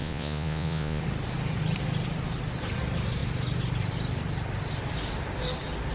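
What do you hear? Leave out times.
Domestic chickens clucking with many short scattered calls over a steady low rumble.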